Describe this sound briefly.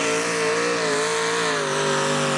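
Small-block engine of a mini modified pulling tractor at full throttle through a pull.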